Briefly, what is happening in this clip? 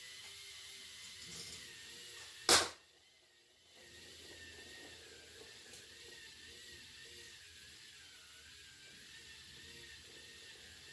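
K'NEX rollercoaster ring lift running: a steady motor whine that wavers slightly in pitch, with the ratcheting clatter of plastic coaster cars travelling round the ring track.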